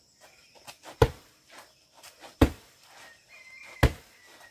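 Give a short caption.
Roundhouse kicks slapping into a kick pad strapped to a tree trunk.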